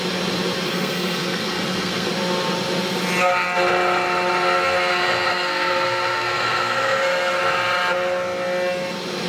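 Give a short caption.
CNC 3018 Pro Max router's spindle running steadily.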